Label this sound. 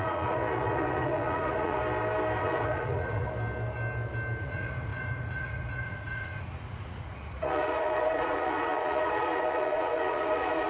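train horn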